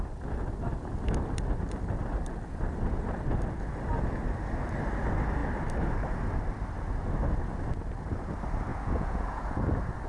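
Car traffic passing on a bridge roadway, mixed with wind rumbling on the microphone: a steady, loud noise with no distinct engine note.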